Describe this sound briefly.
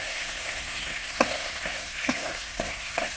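Hot oil sizzling steadily in a metal karahi as bay leaves, whole spices and sliced onions fry, stirred with a metal spatula.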